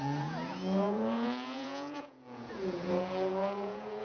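Electric race motorcycles accelerating hard off the starting grid. Their motor whine rises steadily in pitch, breaks off sharply a little past two seconds in, then comes back and climbs again.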